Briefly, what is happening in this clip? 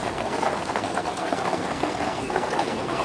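Horses' hooves striking the paved road as a troop of mounted cavalry walks past, under the steady chatter of a large crowd.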